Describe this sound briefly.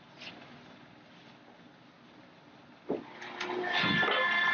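Electric chain hoist motor whining in two runs.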